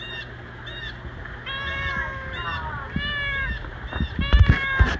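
A cat shut in a wire live trap meowing over and over in short arched calls. A few loud knocks come near the end.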